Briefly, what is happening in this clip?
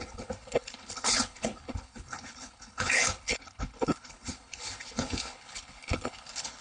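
Cardboard shipping box being opened by hand.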